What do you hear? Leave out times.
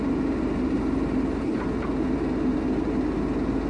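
Heavy hydraulic scrapyard machinery working a scrapped car into a car baler.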